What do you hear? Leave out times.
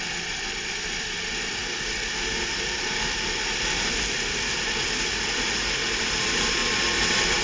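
Racing kart engine running at speed, heard from an onboard camera as a steady mechanical din with wind hiss, its pitch shifting slightly through the corners.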